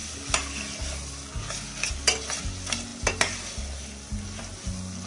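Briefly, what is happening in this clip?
Metal spoon stirring and scraping chicken, onion and peppers being sautéed in tomato paste in a stainless steel pot, with steady sizzling and frequent sharp clicks of the spoon against the pot.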